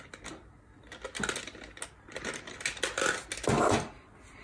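Small hard objects clicking and rattling as desk supplies are rummaged through for an eraser, with a louder knock about three and a half seconds in.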